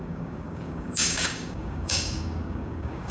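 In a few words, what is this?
camera shutter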